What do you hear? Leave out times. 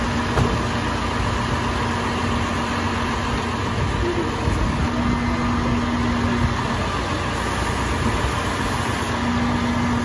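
Truck engine idling steadily, with a steady hum that comes and goes several times.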